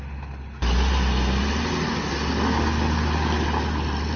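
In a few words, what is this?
truck engine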